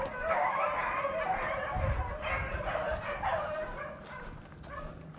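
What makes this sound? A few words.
beagle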